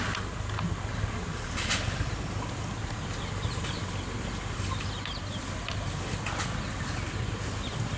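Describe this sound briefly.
Forest ambience: a steady high insect buzz, with about six sharp snaps spread through it and a few faint bird chirps.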